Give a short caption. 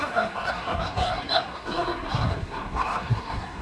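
A large flock of flamingos honking and chattering, many goose-like calls overlapping without a break.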